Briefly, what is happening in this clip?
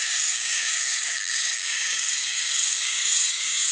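Fishing reel whirring steadily.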